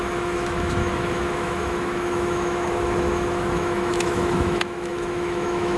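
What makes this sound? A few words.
electric train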